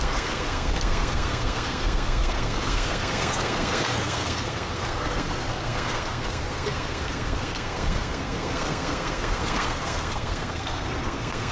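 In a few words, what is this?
waves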